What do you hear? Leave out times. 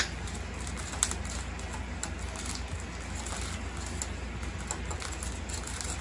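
Two cockatiels sparring: faint, irregular clicks and taps of beaks clacking and pecking at each other, with a few sharper clacks among them.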